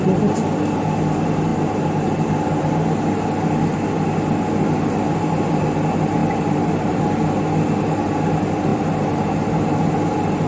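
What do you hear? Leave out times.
Steady mechanical hum with a few constant tones running underneath, unchanging throughout.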